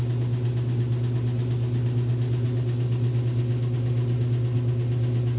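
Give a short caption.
1962 RCA Whirlpool LJA70 washing machine running with a steady low motor hum, even and unchanging throughout.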